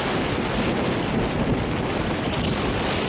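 Strong wind of about 20 knots buffeting the microphone, over the rush of waves and water along the hull of a small sailboat under way. It is a steady, even noise with no single event standing out.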